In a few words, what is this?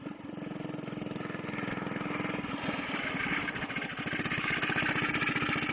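go-kart engine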